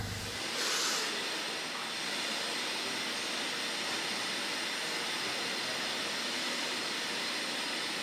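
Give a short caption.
A steady deep hum.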